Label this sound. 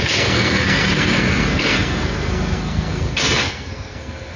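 tiller engine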